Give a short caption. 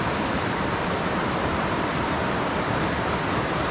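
Flooded creek running high and fast, its water rushing steadily over rocks; it is swollen by a week of rain.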